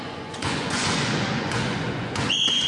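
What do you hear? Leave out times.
Volleyball referee's whistle.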